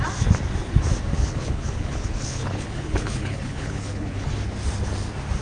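Footsteps of someone walking on paved ground at about two steps a second, over a steady low rumble of wind on the microphone.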